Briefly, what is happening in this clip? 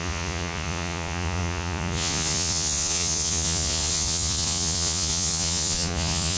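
Aerosol spray cleaner hissing in two long bursts.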